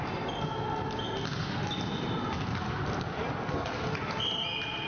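Volleyball play in a large sports hall: balls being struck and bouncing on the floor, players' voices, and high sneaker squeaks on the court floor, the loudest near the end, all echoing in the hall.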